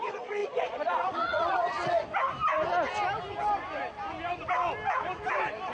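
Indistinct shouting and calls from footballers and touchline spectators while play goes on, with several short, sharp loud calls about two seconds in and again near the end.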